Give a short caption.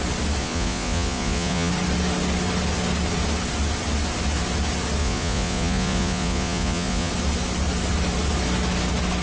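Police helicopter's turbine and rotor noise: a loud, steady drone with a fast low beat underneath and a hum that fades in and out.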